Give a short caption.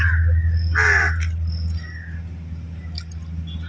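Crows cawing several times.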